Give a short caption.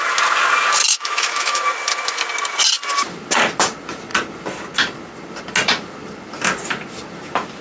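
Drawers being fitted into a wooden cabinet: a busy run of clicks, taps and wood-on-wood rubbing.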